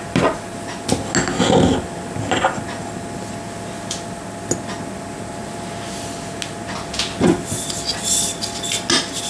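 Small ceramic kitchenware handled on a wooden table: a sharp knock as a ceramic pot is set down, then light scrapes and clicks of a teaspoon scooping sugar and tipping it into a dish of sauce, with a few more scattered clicks near the end.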